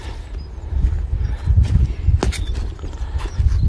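Footsteps on dry grass under a low rumble of wind and handling noise on a handheld microphone, with a single sharp click about two and a half seconds in.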